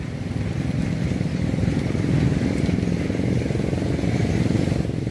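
Small diesel engine running steadily at a fast, even beat.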